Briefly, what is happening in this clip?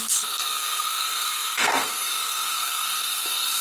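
Kitchen sounds while cooking.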